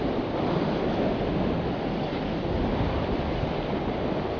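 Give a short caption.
Surf breaking and washing against a rock ledge, with wind on the microphone.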